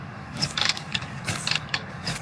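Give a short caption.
Harley EVO Big Twin being kick-started over and over: the kick-start pedal and gear train clank and rattle with each kick, and the engine does not catch. The owner puts the failure to start down to fuel not getting into the newly fitted Lectron carburetor.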